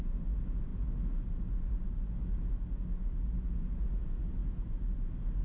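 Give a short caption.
A car being driven, heard from inside: a steady low rumble of road and engine noise.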